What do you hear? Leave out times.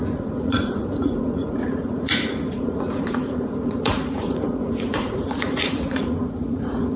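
A spoon scooping soft cream cheese from a glass bowl into a glass measuring cup: scattered light clinks and taps of metal on glass.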